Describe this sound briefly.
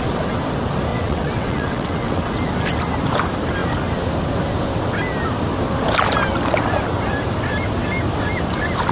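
Fast mountain river rushing over rocks: a steady rush of water with a few brief louder splashes.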